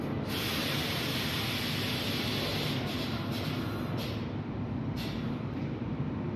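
Train rumbling steadily, with a hiss starting about half a second in and lasting about four seconds, then a second short hiss about a second later.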